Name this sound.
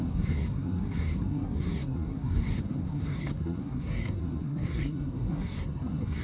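cat brushing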